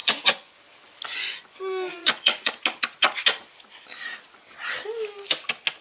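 Baby laughing while being tickled: three runs of quick, clicking laugh bursts, about six a second, with breathy gasps and short falling squeals between them.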